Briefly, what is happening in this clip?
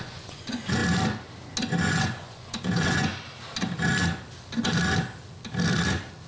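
Auger bit file stroking across the cutting lip of a steel auger bit clamped in a vise, sharpening it.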